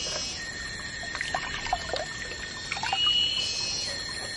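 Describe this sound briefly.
Water swishing and splashing in a gold pan as it is swirled and dipped in a shallow stream, washing off the light sand to leave black sand and gold flakes.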